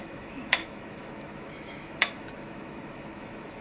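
Ceramic spoon clinking against a glass bowl twice, about a second and a half apart, while scooping up a rice ball, over a steady low room hum.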